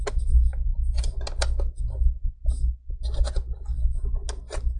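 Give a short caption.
Fingers handling and pressing a plastic replacement speaker module and its cable into a Lenovo ThinkPad T460s chassis: many small, irregular plastic clicks, taps and scrapes. A steady low hum runs underneath.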